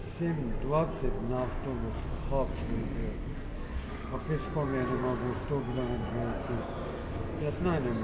Tallinn, Oleviste kirik
foyer of Oleviste (Olai) church, man talking in russian, sounds of mass in the background